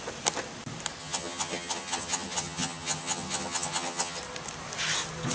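Paintbrush dabbing black-tinted epoxy resin into woven fiberglass cloth: a quick run of light taps, about four a second, then a couple of brushing swishes about four and a half seconds in.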